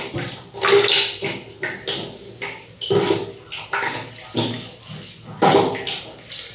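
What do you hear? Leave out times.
Wet splashing and squelching as hands work a milk-and-egg mixture through soaked long hair.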